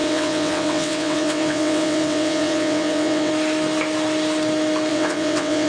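Shop vacuum running with a steady hum, sucking up wood chips and debris from a workbench, with scattered clicks of the pieces rattling up the hose.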